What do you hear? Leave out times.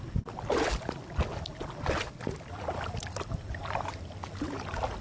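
Kayak paddling on calm water: the paddle blades dip and splash at an uneven pace, with small sharp knocks in between.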